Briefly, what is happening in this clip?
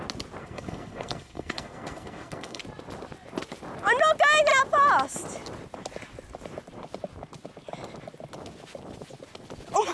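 Horse hooves beating along a wet, muddy track as a horse is ridden, a steady run of hoofbeats.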